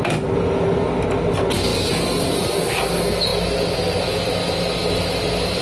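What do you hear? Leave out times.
Commuter railcar toilet being flushed: stretches of high hissing from rinse water and air.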